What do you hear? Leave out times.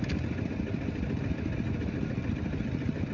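Two-wheel walking tractor's single-cylinder diesel engine running steadily while it pulls a loaded trailer through a muddy rice field.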